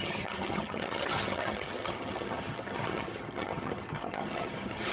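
Zipper and canvas rustling as a panel in the fabric tent wall of a Super Pacific X1 pop-up camper is unzipped and pulled open, with scattered clicks and a couple of sharper knocks.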